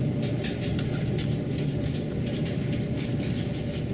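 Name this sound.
snowfall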